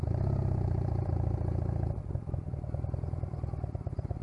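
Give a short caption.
1996 Honda CMX250C Rebel's parallel-twin engine running at low road speed, its pitch rising and falling with the throttle.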